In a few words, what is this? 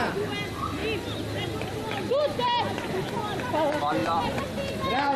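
voices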